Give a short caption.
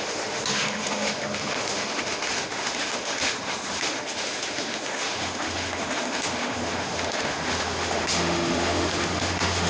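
Vegetable broth bubbling at a simmer in a metal wok on a gas burner.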